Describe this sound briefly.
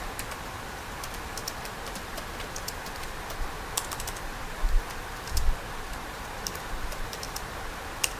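Typing on a computer keyboard: a string of irregular, scattered keystroke clicks over a faint steady hiss.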